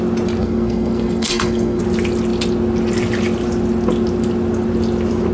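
Raw chitterlings dropped into a pot of broth: a short splash about one and a half seconds in, then a few faint drips and wet plops, over a steady low hum.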